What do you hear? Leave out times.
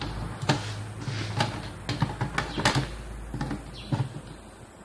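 Irregular clicks and light knocks of metal and plastic parts as a copier fuser unit is handled and taken apart by hand.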